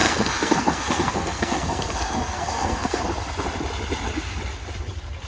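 A German shepherd and a Labrador retriever running and splashing through a shallow water channel, a quick irregular patter of splashes that fades as the dogs get farther away. Wind rumbles on the microphone.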